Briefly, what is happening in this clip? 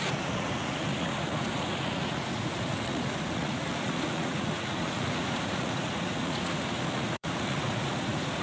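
Steady rushing of a fast-flowing river.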